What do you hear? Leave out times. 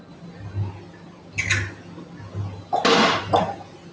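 Eggs being cracked open one after another: a series of sharp taps and clinks of eggshell against bowl rims, with brief shell-breaking crackles.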